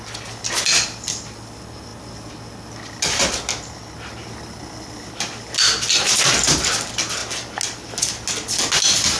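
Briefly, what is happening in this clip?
A Siberian husky's claws clicking and skittering on a hardwood floor as it darts and pounces after a laser dot.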